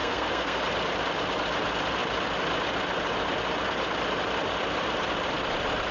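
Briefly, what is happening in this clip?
Heavy diesel engines of a small crawler bulldozer and a stuck dump truck running during a cable tow.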